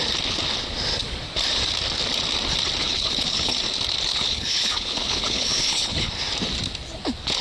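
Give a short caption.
Downhill mountain bike descending a rough, stony dirt trail: constant wind rush on the microphone with continual clatter and rattling of tyres and frame over stones and bumps.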